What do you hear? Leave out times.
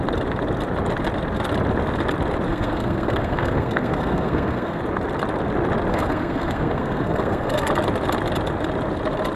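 Mountain bike riding over a rocky gravel dirt track: a steady rushing rumble of tyres rolling on loose stones and air moving past, with scattered clicks and rattles from stones and the bike.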